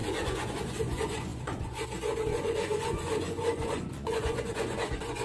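Pigeon droppings being scraped off wooden plywood perches: a continuous rasping scrape, with a short break about four seconds in.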